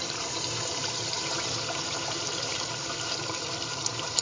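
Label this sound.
finger snap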